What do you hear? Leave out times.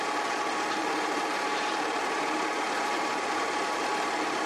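8mm film projector running: a steady mechanical whirr of its motor and film transport, with a few faint clicks.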